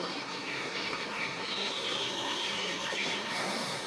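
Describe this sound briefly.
Outdoor background noise with faint chirps of small birds.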